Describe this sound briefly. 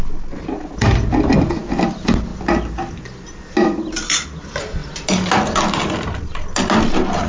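Metal spoon and utensils clinking, knocking and scraping against cooking pots, a tin can and a metal tray in an irregular series of short knocks, over a steady low hum.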